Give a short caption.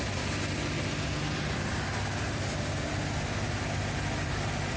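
Steady running noise inside a train's driving cab as it moves slowly along the line: a low, even hum with a faint higher tone that comes and goes.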